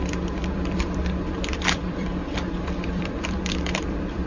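Thin plastic cling film crinkling and crackling in quick irregular bursts as it is peeled off a plastic takeaway food tray, the loudest crackle just before two seconds in. Underneath runs the steady low rumble of a moving train.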